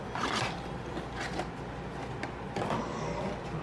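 Nespresso Vertuo coffee machine brewing a capsule: a steady motor and pump hum, with two short sharp sputters, the louder about half a second in and another near three seconds.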